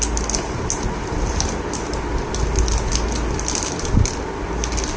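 Plastic bag around a wireless mouse crinkling in irregular crackles as it is handled and lifted out of a cardboard box, with one dull thump a little before the end. A steady low rumble runs underneath.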